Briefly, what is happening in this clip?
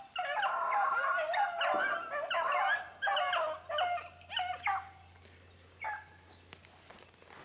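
Several rabbit-hunting hounds baying together in overlapping calls at different pitches, the sound of dogs giving voice on a rabbit's trail.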